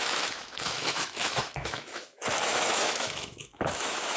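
Packaging of a model train box being handled: cardboard and paper packing rustling and crinkling in uneven bursts, with brief pauses.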